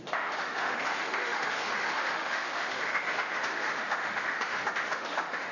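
Audience applauding, a dense patter of many hands clapping that begins just after the start and tapers off near the end.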